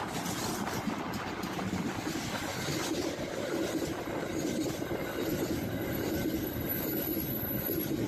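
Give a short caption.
Freight train of container wagons passing.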